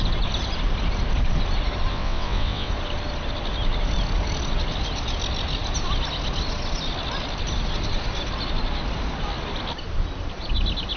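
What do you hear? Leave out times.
Small birds singing and chirping in repeated high trills over a steady low rumble of wind on the microphone.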